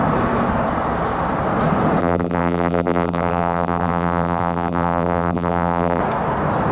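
Boeing 737 MAX 8 airliner passing overhead on approach, its CFM LEAP-1B engines a steady low rumble with little change in loudness.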